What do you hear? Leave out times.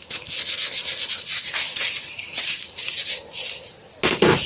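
Cloth rubbing oil over a hammer's steel head and wooden handle in quick back-and-forth strokes.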